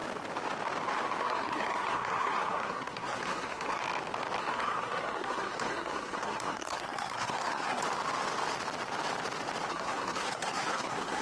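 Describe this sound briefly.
Wind and road noise rushing over a roof-mounted camera on a Mazda RX-7 (FD3S) driven hard up a hillclimb course: a steady loud hiss with scattered sharp crackles, swelling several times as the car runs through the bends.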